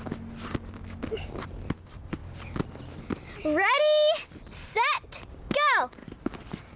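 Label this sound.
hands on mat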